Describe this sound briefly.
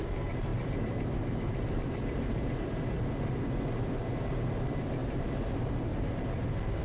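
New Holland TR70 twin-rotor combine harvesting milo, heard from inside the cab: the engine and threshing machinery run steadily under load, a loud, even drone with a constant high whine over it.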